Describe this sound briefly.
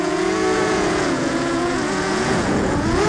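FPV racing drone's motors and propellers whining, heard from the onboard camera. The pitch rises and falls with the throttle.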